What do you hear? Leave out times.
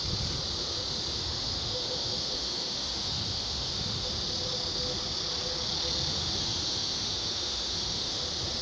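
A steady, high-pitched chorus of insects from the trees, unbroken throughout, over a low outdoor rumble and a faint steady hum.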